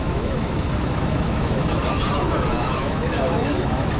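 Street noise: the steady rumble of a running vehicle engine and traffic, with people's voices in the background.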